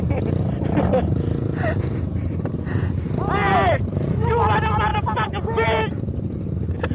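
Motorcycle engine running steadily at low speed, heard from the rider's own bike, with a voice calling out twice in the middle.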